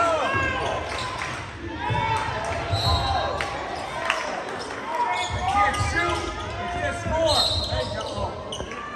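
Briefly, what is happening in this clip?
A basketball being dribbled and bounced on a hardwood gym floor during a game, with players moving on the court and many spectators talking, all echoing in a large gymnasium.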